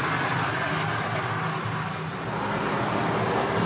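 A steady low mechanical hum over an even background noise, like a running motor or road traffic, with a slight dip in level about halfway through.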